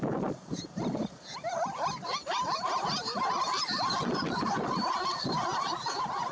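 Many short, high animal calls overlapping, several a second, from the wild dog pack and the zebra herd as the dogs chase the zebras. The calls build up about a second in, over the dull thuds of zebras galloping.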